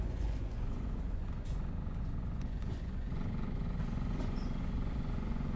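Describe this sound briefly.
Double-decker bus engine heard from inside the upper deck.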